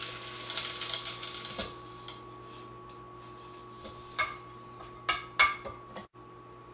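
A flex edge beater being handled and pushed onto the beater shaft of a KitchenAid Artisan stand mixer. About two seconds of scraping and rustling are followed, from about four seconds in, by a few sharp metal clicks and clinks as the beater is seated and locked on the shaft. A faint steady hum runs underneath.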